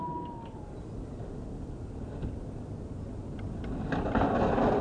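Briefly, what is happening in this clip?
Skateboard slapping onto a long stucco ledge with a sharp crack.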